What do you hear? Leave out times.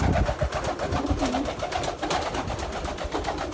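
Domestic pigeons cooing in a wooden loft.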